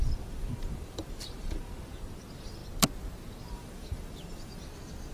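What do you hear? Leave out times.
Honeybees buzzing over an open wooden hive.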